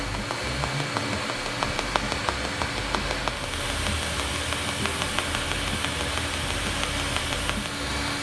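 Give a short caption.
TIG welding arc joining a stainless steel cleaver body to a high-carbon steel blade: a steady hiss.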